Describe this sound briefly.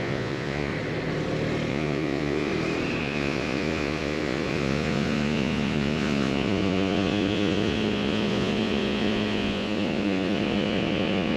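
Motorcycle engine running under way at cruising speed, its pitch rising and falling gently with the throttle, over road and wind noise.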